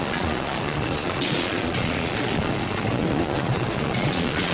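Suitcase wheels and footsteps rattling and clattering on the metal-framed floor of a jet bridge, with irregular knocks over a steady low hum.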